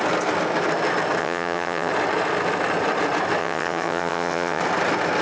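Steady mechanical whirring and rushing of a chiva voladora cable ride in motion, its trolley running along the steel cable.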